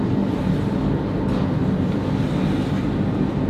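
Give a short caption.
Steady low mechanical drone of bakery machinery running, with a few faint knocks.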